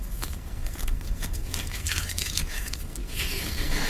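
Masking tape being peeled off a sheet of watercolour paper: a few light crackles and ticks as the tape is lifted, then a louder, longer tearing noise near the end as a strip comes away.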